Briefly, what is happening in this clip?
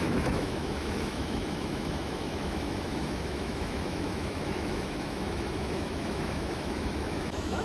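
Steady rush of flowing water from the falls and stream.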